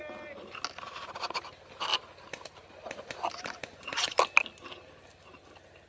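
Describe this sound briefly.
Footsteps crunching through dry brush, with twigs and branches rustling and snapping irregularly.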